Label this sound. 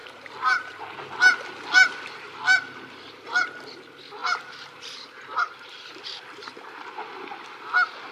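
goose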